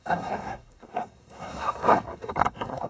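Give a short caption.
Handling noise inside a small car.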